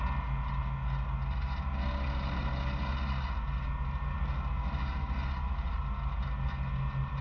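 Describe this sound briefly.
Koehring 440 dragline's engine running steadily under load while the machine drags and hoists its bucket.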